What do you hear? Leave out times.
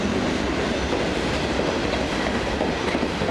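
Freight cars of a long CSX freight train rolling past, with wheels clacking over the rail joints.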